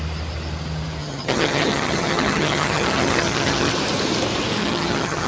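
Waterfall and rocky stream rushing: a steady, even rush of falling water that cuts in abruptly about one and a half seconds in. Before it, a quieter outdoor background with a low steady hum.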